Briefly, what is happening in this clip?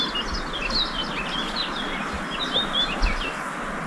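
Small songbirds chirping and singing, many short quick calls one after another, over a steady outdoor hiss.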